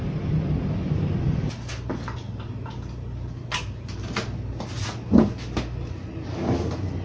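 Scattered small clicks and light knocks of hands handling parts on an opened flat-panel TV's boards and metal chassis, with one louder dull thump about five and a half seconds in. A low steady hum runs under the first second or so.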